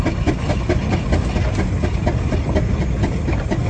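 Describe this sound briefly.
Steam engine running.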